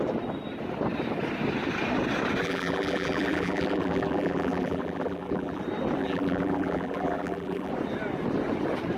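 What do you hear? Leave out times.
Indistinct talk of a crowd of people standing around, with outdoor background noise.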